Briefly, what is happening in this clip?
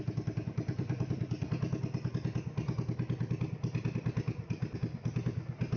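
Small engine of a motorized outrigger boat (banca) running steadily under way, loud, with a rapid even pulsing beat.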